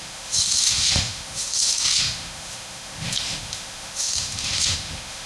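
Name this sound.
paper pages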